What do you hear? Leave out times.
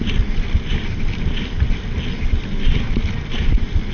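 Mountain bike ridden fast on a dirt forest track: steady rumble of the tyres with wind buffeting the chest-mounted action camera's microphone, and a few short rattles of the bike over bumps.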